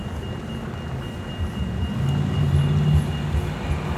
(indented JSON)
{
  "title": "Kruisplein, Rotterdam, Netherlands - Kruisplein",
  "date": "2022-01-12 15:30:00",
  "description": "A busy day in the city center. Recent research indicates that this is one of the noisiest points in the city. Recorded with ZoomH8",
  "latitude": "51.92",
  "longitude": "4.47",
  "altitude": "13",
  "timezone": "Europe/Amsterdam"
}